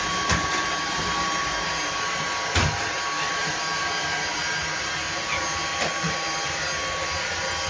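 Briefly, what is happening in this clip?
Eyugle KK290A robot vacuum cleaner running steadily: an even motor-and-suction hum with a few high whining tones, broken by a few sharp knocks.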